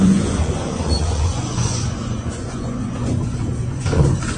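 Cabin noise inside a GAZelle Next minibus on the move: its Evotech petrol engine and tyre rumble. The engine's note fades just after the start, and a short thump or rattle comes about four seconds in.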